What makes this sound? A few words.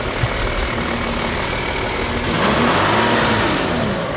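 car engine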